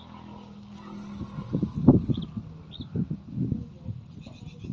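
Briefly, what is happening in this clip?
Small birds chirping.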